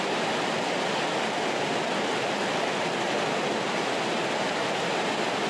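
Rushing river rapids: white water tumbling over rocks in a steady, unbroken rush.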